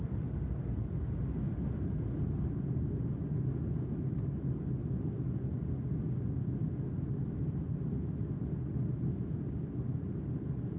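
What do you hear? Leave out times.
Cabin noise over the wing of a Boeing 737-900 landing: the CFM56-7B engines' steady whine falls in pitch as power comes back.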